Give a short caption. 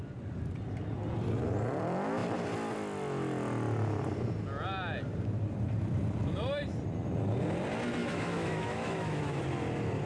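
Subaru Impreza flat-four boxer engines passing one after another at low speed, revving up and down through their exhausts.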